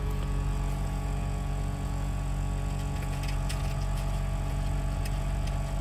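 Steady low machine hum made of several faint constant tones, with a few faint light clicks around the middle.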